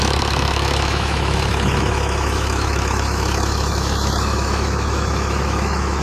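Diesel engine of a 55 hp Farmtrac 60 Powermaxx tractor running steadily under load while it pulls a disc harrow through soil.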